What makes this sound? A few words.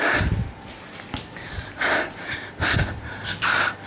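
table tennis ball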